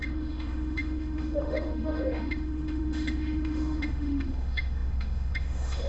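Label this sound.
turn signal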